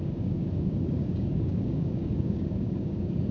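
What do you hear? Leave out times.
Steady low roar of an Airbus A320-family airliner in flight, heard inside the passenger cabin: engine noise and rushing airflow at cruise.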